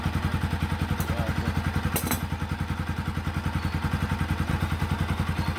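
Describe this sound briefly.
Bajaj Pulsar NS200's single-cylinder, liquid-cooled engine idling steadily with an even, fast pulse, running normally after its burnt electrical system was restored.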